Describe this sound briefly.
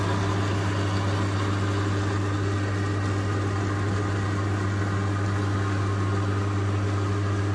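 Salvaged appliance electric motor driving a makeshift lathe's large belt-driven wheel.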